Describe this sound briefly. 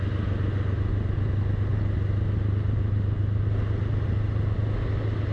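Honda Rebel 500's parallel-twin engine running steadily as the motorcycle rolls slowly downhill, a constant low hum with no changes in pace.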